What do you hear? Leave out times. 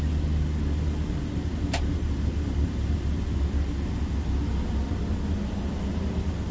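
Toyota Supra MKIV's engine running at low, steady revs, heard from inside the cabin as a deep even drone.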